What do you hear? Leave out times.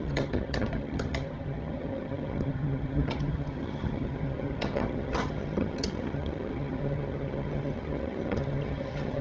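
Scattered sharp clicks and taps from a torque wrench working the fairing screws as they are tightened to 30 inch-pounds, with a steady faint hum underneath.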